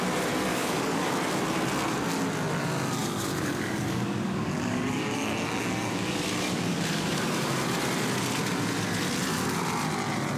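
Modified race cars' engines running at speed around the track, their pitch sliding slowly up and down as the cars go through the turns.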